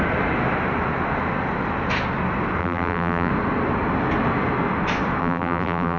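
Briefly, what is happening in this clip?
Airbus A350-941's Rolls-Royce Trent XWB engines at taxi idle as the jet taxis: a steady jet rush with a faint high whine.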